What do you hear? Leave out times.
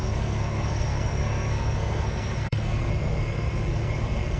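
Semi-truck's diesel engine and road noise droning steadily inside the cab while cruising at highway speed.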